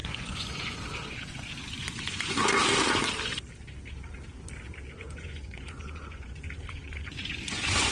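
Battered fish pieces deep-frying in a large iron kadai of hot oil: a steady sizzle that swells loudly about two and a half seconds in and again near the end.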